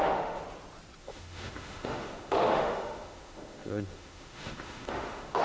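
Three sharp cracks of a hard cricket ball in indoor net batting practice, each followed by an echo. They come roughly two and a half to three seconds apart.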